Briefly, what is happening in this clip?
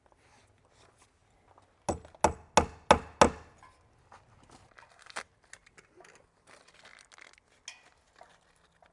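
Small door hardware being handled, giving scattered light clicks and knocks.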